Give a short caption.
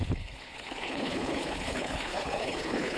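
Mountain bike rolling fast down a loose gravel trail: tyre noise on the gravel and wind on the handlebar camera's microphone.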